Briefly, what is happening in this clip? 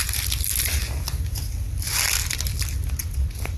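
Footsteps crunching and rustling through dry fallen leaves in an irregular, unhurried walk, with a few louder steps.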